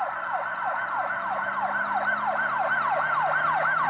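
Siren-like yelp: a pitch that sweeps quickly down over and over, about three or four times a second, with a faint steady low hum beneath, growing louder throughout.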